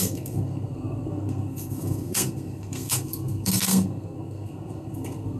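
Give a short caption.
Small scissors snipping and cracking the hard black shell of water caltrops (ling kok).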